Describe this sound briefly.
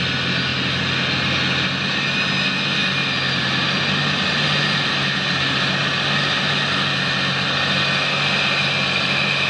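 John Deere 8360RT rubber-tracked tractor working hard, pulling an eight-furrow Gregoire Besson plough through heavy land.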